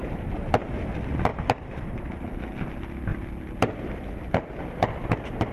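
Aerial fireworks shells bursting overhead: about nine sharp bangs at irregular intervals over a continuous low rumble.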